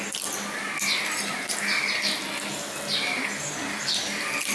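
Fingers tearing flaky paratha and mixing it into chicken curry on a steel plate: repeated crackly clicks and wet squelching over a steady low hum.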